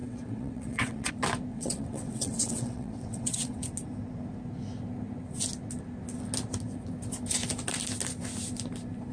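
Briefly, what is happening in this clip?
Handling noise from a phone unboxing: scattered small clicks, taps and rustles as the cardboard box and the plastic-filmed phone are picked up and moved about. A steady low hum runs underneath.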